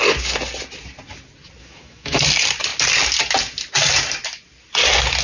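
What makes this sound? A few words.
plastic bag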